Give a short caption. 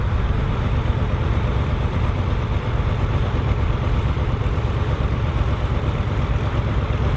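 Farm tractor engines running steadily at low speed, a continuous low-pitched engine sound with no let-up.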